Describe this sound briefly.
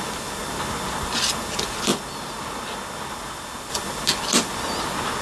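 Glossy tarot cards being flipped one at a time and laid on the face-up pile.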